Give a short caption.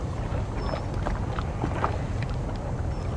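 Harbour waterside ambience: a steady low rumble with frequent small, irregular splashes of water lapping at the shore.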